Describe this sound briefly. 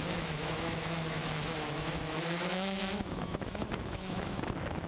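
Camera drone's motors and propellers humming steadily, the pitch wavering up and down as it manoeuvres.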